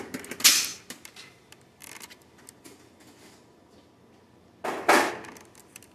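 Clicks and clacks of hand tools and parts being picked up and set down on a workbench, in two bursts: one at the start and one about five seconds in, with a few light ticks between.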